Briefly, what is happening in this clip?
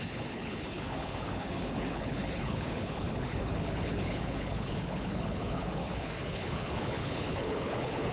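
Intermodal freight train's well cars rolling past on a curve.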